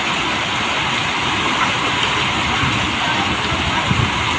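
Heavy monsoon downpour falling steadily, a dense even hiss of rain, with a couple of low thumps near the end.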